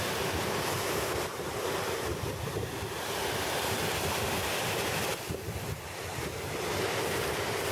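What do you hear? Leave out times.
Steady, loud rush of a waterfall and the stream below it, mixed with wind blowing on the microphone.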